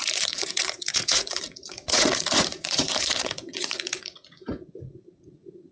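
Foil wrapper of a Panini Luminance football trading card pack being torn open and crinkled, in a run of crackling bursts over about four seconds with one sharp tear about a second in.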